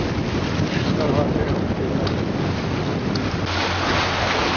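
Strong wind buffeting the microphone over choppy open water, a steady rushing noise with the wash of waves beneath it.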